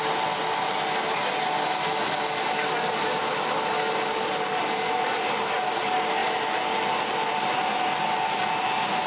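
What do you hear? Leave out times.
Twin-screw plastic extruder pelletizing line running steadily: a constant machine din with several steady whining tones held throughout.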